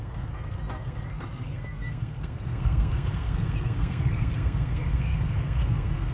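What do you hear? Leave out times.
Zinc-plated steel treble hooks strung on a wire, clinking lightly against each other as they are handled.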